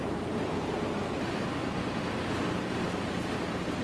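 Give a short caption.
Wind and sea rushing steadily, with a low steady hum underneath.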